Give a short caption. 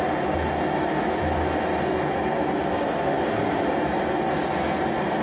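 Blowtorch burning steadily with a constant rushing noise, preheating the hot bulb of a hot-bulb oil engine before a start.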